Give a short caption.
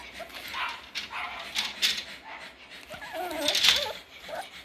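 Six-week-old Parson Russell and Russell Terrier puppies playing, with many short high-pitched yips and whimpers and scattered sharp clicks and scuffles.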